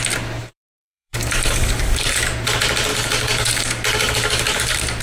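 Rapid typing on a computer keyboard, a quick run of keystroke clicks that starts about a second in after a brief total cut-out of the sound. A low, steady hum runs underneath.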